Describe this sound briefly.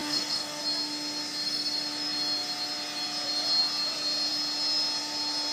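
Holztek CNC nesting router and its dust extraction running steadily with a hum.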